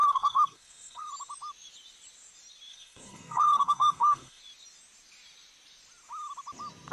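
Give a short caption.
Zebra dove (perkutut) cooing.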